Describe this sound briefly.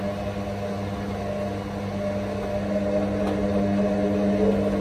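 Hotpoint WM63P front-loading washing machine spinning a load of towels: a steady motor hum and whine, with a higher tone that wavers slightly in pitch.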